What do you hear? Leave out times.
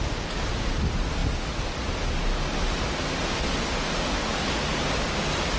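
Hurricane winds at tropical-storm force gusting through trees, with wind buffeting the microphone: a loud, steady rush that swells with each gust.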